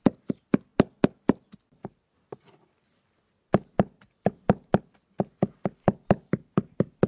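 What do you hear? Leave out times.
A heavy kitchen knife chopping raw chicken breast on a wooden cutting board, hand-mincing the meat.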